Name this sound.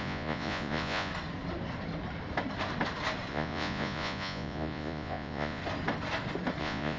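train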